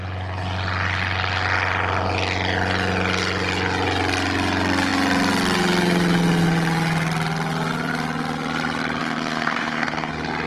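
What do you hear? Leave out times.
Reims-Cessna F150M's four-cylinder Continental O-200 engine and propeller at takeoff power as the plane climbs out. The sound grows louder as it approaches.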